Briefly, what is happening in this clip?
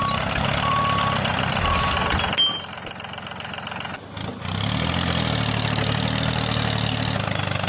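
Tractor-style engine running steadily.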